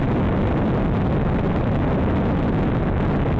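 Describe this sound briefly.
Model airplane's motor and spinning propeller with wind rushing over the onboard camera's microphone in flight: a steady, very loud rushing drone that does not let up.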